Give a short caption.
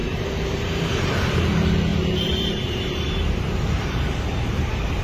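Steady rumble of road traffic.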